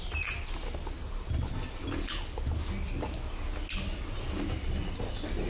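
A person chewing a mouthful of rice and pork gravy close to the microphone, with four sharp, wet mouth smacks spaced about one and a half to two seconds apart.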